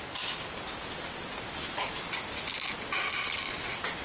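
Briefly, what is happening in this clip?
Kittens scrabbling and tussling on a terry towel.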